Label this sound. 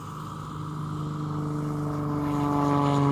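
light aircraft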